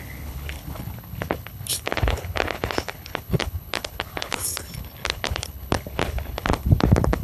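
Footsteps on a paved path: a run of sharp, irregular taps and clicks that starts about one and a half seconds in and grows busier toward the end.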